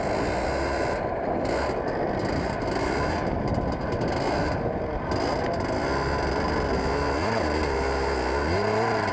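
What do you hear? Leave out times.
Racing kart engine heard close up from on board, running hard with its pitch rising and falling repeatedly as the kart accelerates and slows through the corners of a snow track.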